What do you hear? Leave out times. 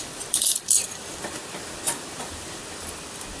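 Metal parts of a washing machine's transport-lock bracket and its bolt clinking and rattling in the hands.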